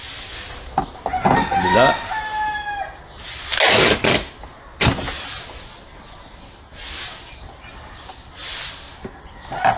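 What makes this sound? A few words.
rooster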